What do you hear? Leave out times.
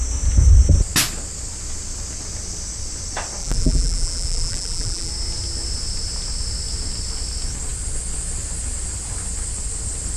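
Steady high-pitched chorus of summer insects.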